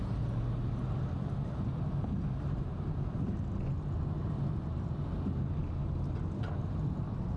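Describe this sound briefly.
Car engine and tyre noise heard inside a moving taxi's cabin: a steady low hum over road rumble.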